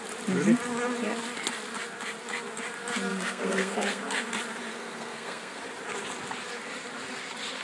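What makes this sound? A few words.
honeybee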